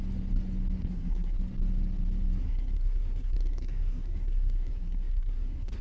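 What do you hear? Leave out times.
LiAZ-4292.60 city bus under way, heard from inside the passenger cabin: a steady low rumble of engine and road.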